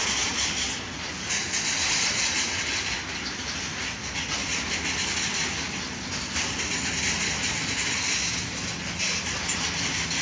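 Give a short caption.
Freight train wagons rolling past: a steady rumble with the clickety-clack of wheels over the rail joints. A brief two-note tone.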